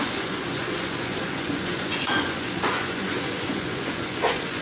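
Tomato-and-onion sauté sizzling steadily in a frying pan while a metal spoon stirs in shrimp paste, knocking against the pan a few times, the loudest about two seconds in.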